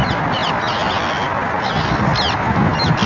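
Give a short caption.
Birds calling: many short, high chirps repeating throughout over a steady background hiss.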